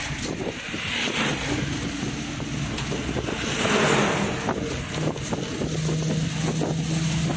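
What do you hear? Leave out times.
Wind rumbling on the microphone over the running of a road vehicle.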